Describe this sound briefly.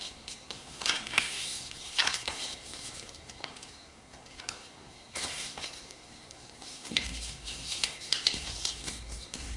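A sheet of A4 paper being folded and creased by hand: irregular rustling and crinkling, with brief crisp swishes as fingers smooth the folds flat.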